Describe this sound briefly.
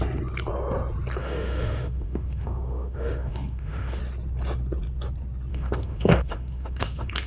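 Close-miked chewing and biting of roasted chicken.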